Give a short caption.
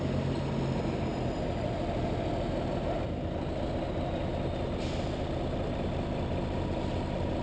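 Front-discharge concrete mixer truck's diesel engine running steadily as the truck pours concrete down its chute.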